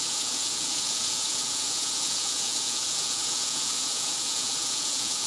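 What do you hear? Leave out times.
Fast-flowing creek water cascading down a narrow rock chute: a steady, loud rush with a bright hiss, unbroken throughout.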